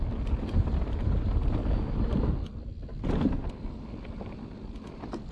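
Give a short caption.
Mountain bike running down a dirt trail: a steady rumble of wind and tyre noise on the action camera's microphone, with scattered clicks and knocks from the bike rattling over roots.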